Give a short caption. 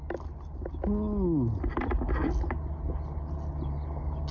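A man drinking from a plastic cup.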